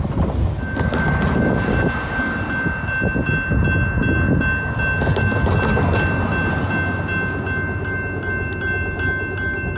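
Railroad grade-crossing warning bell ringing steadily from about half a second in, with a car driving over the crossing about one and a half seconds in and again about five and a half seconds in.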